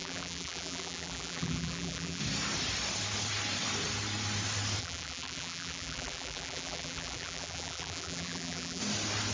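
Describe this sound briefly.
A steady hiss, strongest in the high range, with a faint low hum beneath it.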